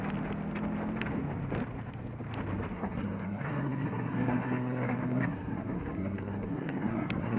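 Subaru Impreza STI rallycross car's turbocharged flat-four engine running hard on a dirt course, heard from inside the cabin. Its note rises and falls and breaks off briefly a few times, over a steady hiss of tyres on loose dirt and the patter of stones ticking against the body.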